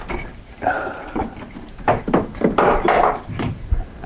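A wooden block wedged in a hole in a floor framing being wrestled loose and pulled out by hand: a series of irregular wooden knocks, clunks and scrapes, thickest in the middle.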